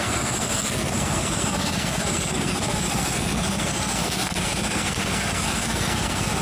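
A steady, fast low throb like a distant engine running, under a faint high chirping that repeats about twice a second; a single light click about four and a half seconds in.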